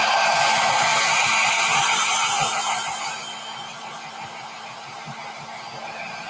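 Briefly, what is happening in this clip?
Handheld hair dryer blowing on wet black paint to dry it.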